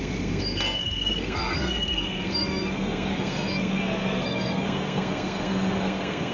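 Metro train standing at a platform with its doors opening: a click about half a second in, then a short high beep repeating about once a second, over a steady low hum and loud station and train noise.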